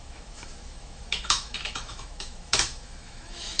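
Computer keyboard keystrokes: a handful of quick key taps in small clusters, starting about a second in, as a number is typed into a spreadsheet cell and entered.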